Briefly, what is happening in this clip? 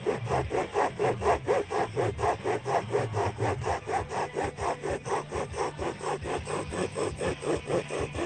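Hand chain saw (pocket chain saw) being pulled back and forth through a log, making quick, even rasping strokes of the chain teeth cutting wood.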